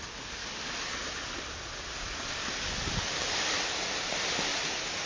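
Rain from a nor'wester storm falling steadily, the hiss growing louder about two seconds in, with a brief low thump about three seconds in.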